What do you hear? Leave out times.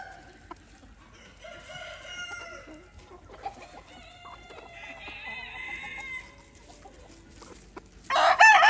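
Ayam Cemani chickens: roosters crowing one after another.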